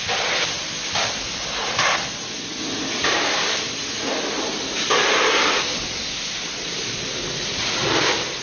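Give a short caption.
Spray foam gun spraying open-cell polyurethane foam: a steady, loud hiss with short louder bursts now and then.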